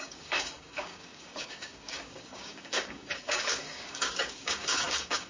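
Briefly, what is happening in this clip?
Metal coat stand's hook section being turned and handled, its metal parts clinking and knocking irregularly. The fitting is loose and just spins round instead of tightening.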